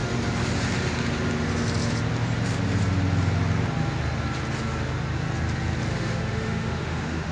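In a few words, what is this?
engine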